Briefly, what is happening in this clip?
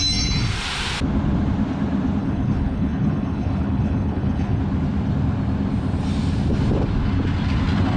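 A DR1AC diesel multiple unit's engine running steadily, a deep constant drone.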